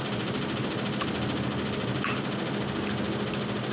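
Eating sounds of someone picking and sucking meat off a turkey tail with the fingers: two short sharp mouth smacks, one about a second in and a louder one past two seconds, over a steady low hum.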